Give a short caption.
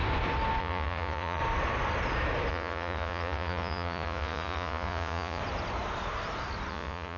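Airbus A350-900's two Rolls-Royce Trent XWB turbofans spooling up to takeoff thrust.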